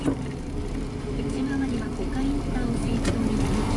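A car driving, heard from inside the cabin: a steady low rumble of engine and road noise.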